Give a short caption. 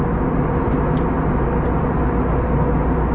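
Airbus A321neo cabin noise during the climb to cruise: a steady rush of air and engine hum with a few constant tones in it, unchanging throughout.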